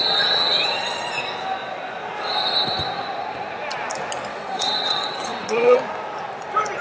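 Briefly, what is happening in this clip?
Crowded wrestling tournament hall with echoing shouts from coaches and spectators, and three steady high whistle blasts.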